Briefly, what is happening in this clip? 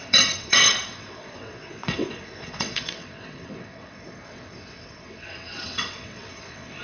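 Table knife sawing through a crunchy, over-baked frozen pizza crust and clinking against the plate.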